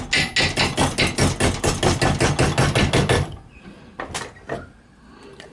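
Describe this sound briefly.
Hammer tapping a disc of 1.2 mm copper sheet round a former held in a vise, working a flange onto a boiler end plate; the copper is still a bit hard. Scattered taps.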